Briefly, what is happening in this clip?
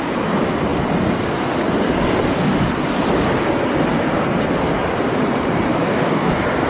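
Rushing whitewater of a river rapid, heard from the kayak, with water splashing over the boat and camera.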